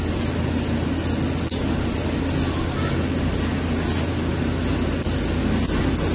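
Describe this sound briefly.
Copper winding wire being handled and worked by hand.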